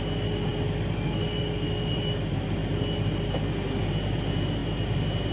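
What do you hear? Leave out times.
Log truck's diesel engine running steadily to power its knuckleboom log loader, with a hydraulic whine that comes and goes as the crane swings and grips.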